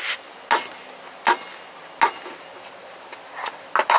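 A basketball bounced three times at an even pace, each a sharp knock, then a shorter knock near the end as the shot strikes the backboard.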